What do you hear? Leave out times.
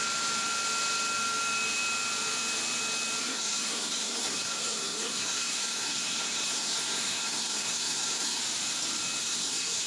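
Industrial heavy-component parts-washing machine running, a steady loud rushing hiss of its wash spray and pump.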